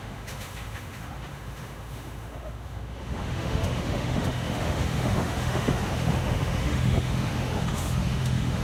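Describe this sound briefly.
Tuk-tuk driving along a road, heard from the open passenger carriage: its motorbike engine runs steadily under loud road and wind noise.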